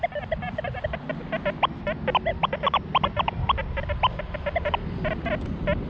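XP Deus 2 metal detector giving a rapid chatter of short beeps at varying pitches as the coil sweeps over ground thick with iron nails: a machine-gun run of iron signals.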